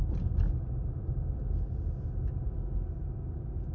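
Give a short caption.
Steady low rumble of a car's engine and tyres on paved road, heard from inside the cabin while driving, with a few faint clicks.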